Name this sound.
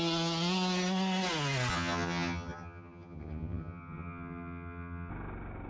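dirt bike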